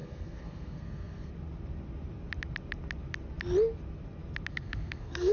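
Smartphone keyboard taps in quick runs, each run followed by a short rising pop of a chat message being sent: three pops in all, the loudest sounds. A low steady airliner cabin hum runs underneath, and the tail of a chime note fades out at the start.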